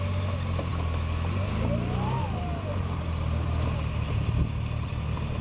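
Rock-crawling buggy's engine running at low revs while the tube-frame buggy crawls over boulders, with a brief rise in revs about two seconds in.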